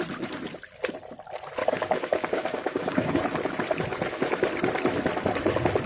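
Muddy water sloshing and splashing as a toy car is swished back and forth through a shallow puddle by hand. The sloshing starts suddenly and grows louder about one and a half seconds in.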